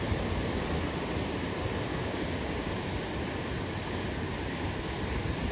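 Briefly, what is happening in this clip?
Ocean surf breaking and washing in steadily, with wind on the microphone.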